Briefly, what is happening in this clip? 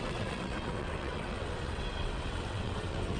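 Freight train rolling steadily past, with the continuous noise of its cars going by on the rails.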